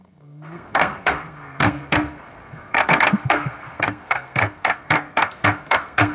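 A rhythmic percussive beat: a few sharp hits at first, then a steady run of about four hits a second with a low note held between them.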